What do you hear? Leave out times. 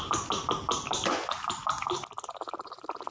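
Thin, watery shellac French polish poured from a bottle into a plastic cup: a quick run of irregular splashy ticks.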